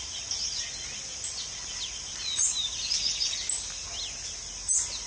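Birds calling in short, high chirps over a steady, high insect drone, all faint.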